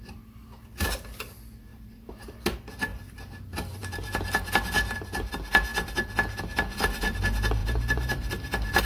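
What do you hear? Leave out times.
Hand scraping and rubbing along the gasket flange of a 2007 Triumph Bonneville's cast-aluminium engine case, stripping old residue in continuous rasping strokes.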